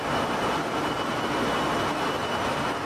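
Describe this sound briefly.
Container ship engine room machinery running: loud, steady, dense mechanical noise with a faint high steady whine.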